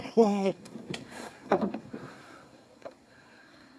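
A man's voice at the start, then a few brief scuffs, then a faint steady whine from an electric trolling motor.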